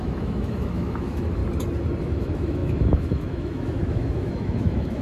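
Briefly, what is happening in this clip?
Light-rail trolley car standing at the platform with its doors open, giving a steady low rumble and hum with a few light clicks.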